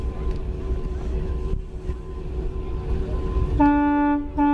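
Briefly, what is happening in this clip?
An amphibious tour vehicle's engine running steadily.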